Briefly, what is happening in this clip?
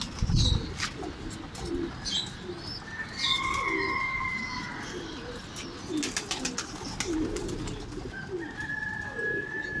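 Domestic pigeons cooing in a loft, dense low coos with bursts of wing flapping through the first part, thinning out later.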